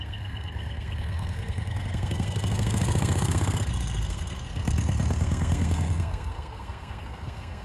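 Diesel engine of a flatbed truck pulling away and passing close by, growing louder as it nears. About four and a half seconds in the engine eases off for a moment and then pulls again, before fading as the truck drives off.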